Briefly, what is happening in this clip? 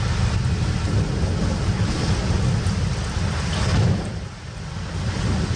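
Hurricane wind and heavy rain beating against a window.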